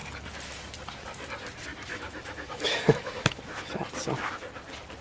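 Dog panting close by, with a couple of sharp clicks a little after two and a half seconds in.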